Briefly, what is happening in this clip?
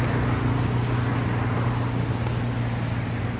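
Steady low mechanical hum under a constant outdoor rush of noise, unchanging throughout.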